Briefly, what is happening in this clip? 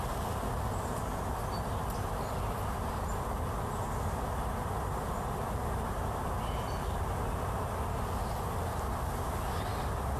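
Steady low rumble of outdoor background noise, with a few faint, scattered bird chirps.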